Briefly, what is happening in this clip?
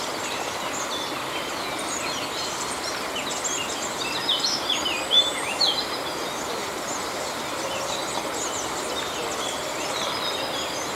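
Small songbirds chirping and twittering in short high notes over a steady background hiss.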